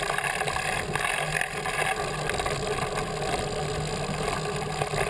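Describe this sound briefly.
Bicycle riding fast down a rough dirt fire road: steady wind rush on the handlebar-mounted microphone, mixed with frequent clatter and knocks from the bike, which has no good suspension, jolting over the gravel.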